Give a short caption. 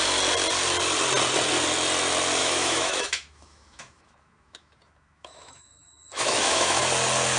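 BLACK+DECKER BDCR18N 18 V cordless reciprocating saw cutting through a thick pressure-treated wooden post with its wood blade.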